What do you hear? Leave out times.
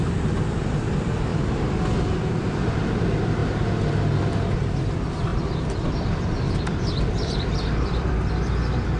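Open-top sightseeing bus driving along a street: steady engine rumble and road noise heard from the top deck, with passing traffic.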